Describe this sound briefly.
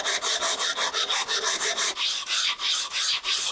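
Sandpaper on a hand sanding block rubbed along the edge of a wooden block: runs of quick, even back-and-forth scratchy strokes, broken by stretches of slower single strokes and short pauses.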